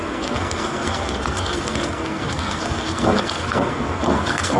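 Plastic spoon stirring and scraping a thick toothpaste-and-sugar paste in a plastic cup. The scratchy, squelchy strokes grow louder and come more often from about three seconds in, over a steady low hum.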